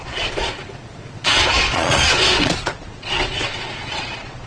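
Gmade Sawback RC crawler's electric motor and geared drivetrain running in short bursts, the longest about a second and a half around the middle, with a couple of fainter bursts either side.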